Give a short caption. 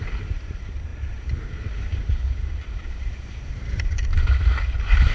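Skis sliding and turning through snow, a hiss that swells and fades several times with the turns, over a steady low rumble of wind on the microphone.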